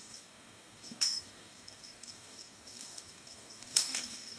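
Small metal bell on a feather wand cat toy jingling as a kitten bats at the toy, with sharp jangles about a second in and again near the end.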